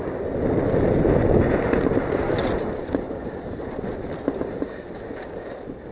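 Giant Glory downhill mountain bike descending a dusty, rocky dirt trail: tyres rolling and skidding over dirt and stones, with wind rushing over the on-board camera's microphone. A few sharp clicks and knocks stand out, about a third of the way in, around the middle and about two-thirds through.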